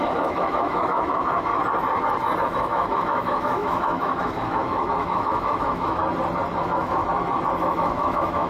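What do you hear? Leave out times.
Tinplate toy trains running on metal track.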